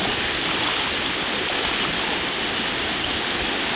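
Shallow creek flowing over rocks, a steady rush of water, with a few light splashes from wading feet.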